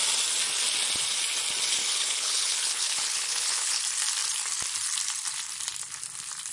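Fresh curry leaves sizzling hard in hot sesame oil with mustard seeds and dried red chillies, the spluttering of a tadka (tempering), with an occasional crackle. The sizzle is at its fullest as the leaves go in and eases slightly toward the end.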